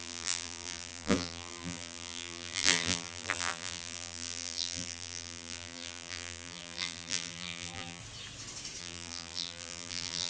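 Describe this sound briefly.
Open wood fire crackling.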